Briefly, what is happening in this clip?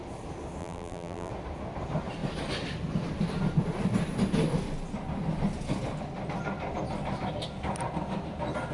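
Interior running noise of a Kawasaki–Sifang C151A MRT train at speed. It is overlaid by repeated knocking from flat spots on the car's wheels.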